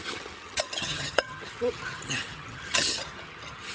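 Metal camping cookware clinking and knocking as it is handled, a few sharp clinks, one ringing briefly about one and a half seconds in.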